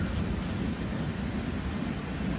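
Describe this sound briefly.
LHB passenger coaches rolling past at speed: a steady low rumble of wheels on rail.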